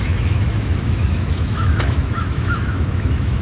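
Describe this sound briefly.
Outdoor ambience: a steady low rumble under a constant high-pitched insect drone.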